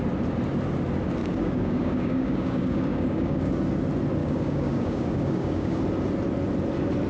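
Tugboat diesel engine running steadily with a low, even hum, over churning water.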